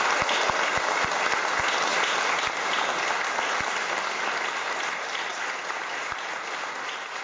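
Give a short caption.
Audience applauding.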